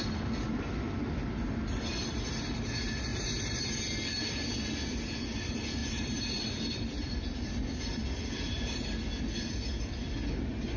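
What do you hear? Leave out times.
An Indian Railways express, an electric locomotive hauling passenger coaches, running past with a steady rumble of steel wheels on the rails.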